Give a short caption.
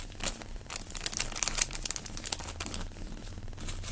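Plastic bags crinkling and rustling as they are handled, with scattered light clicks.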